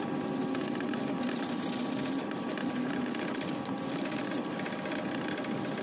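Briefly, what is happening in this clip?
400-grit sandpaper rubbed by hand along a polished stainless steel drip rail molding in irregular back-and-forth strokes, smoothing the metal after filing, over a faint steady hum.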